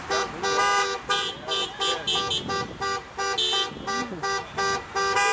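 Car horns honking again and again from passing traffic, in many short beeps and a few longer blasts, some overlapping.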